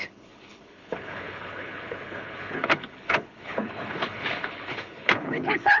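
An old staff car's doors shutting with a few sharp knocks. From about a second in, a steady noisy rumble of the car running sets in, and a voice is heard briefly at the very end.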